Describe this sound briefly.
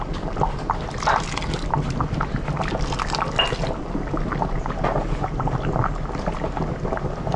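Coconut-milk chilli curry with smoked fish simmering in a pot: the gravy bubbles with irregular pops and blips over a steady low hum.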